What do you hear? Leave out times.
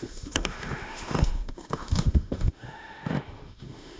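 Irregular knocks and low thumps of fishing gear and body movement against an inflatable boat's hull while a carp is played close to the boat.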